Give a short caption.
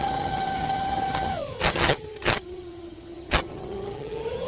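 Brushless motors of a 5-inch 6S FPV quadcopter (T-motor Blackbird V2 2800kv) whining steadily.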